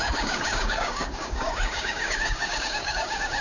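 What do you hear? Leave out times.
The JY66 RC Jeep's 260 brushed electric motor and gearbox whining, the pitch wavering up and down with throttle and load as it crawls over rock.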